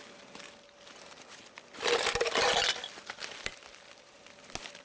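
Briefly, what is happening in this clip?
Dry leaves and litter of glass, tin and plastic crunching and clinking.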